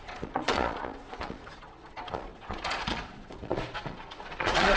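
Irregular wooden knocks and scraping as a folding workbench of 2x4s and plywood is wrestled out from behind stacked ladders, with a loud clatter near the end.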